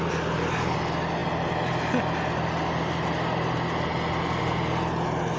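Rice combine harvester's engine running with a steady drone as the machine works through deep paddy mud.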